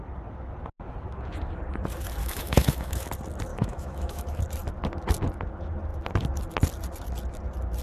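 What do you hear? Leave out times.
Irregular rustling, scraping and crackling with many sharp clicks over a steady low hum.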